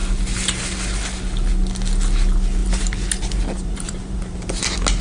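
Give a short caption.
Close-up eating sounds: a person chewing spaghetti.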